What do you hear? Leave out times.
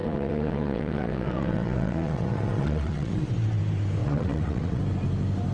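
Two small race cars, one a Fiat Uno, launching side by side in a drag race. Their engines rev hard, rising in pitch and dropping back at each of several gear changes.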